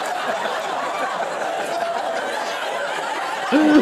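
Laughter: a man's rhythmic chuckling tails off, a steady wash of audience laughter fills the middle, and about three and a half seconds in a man breaks into loud laughter again.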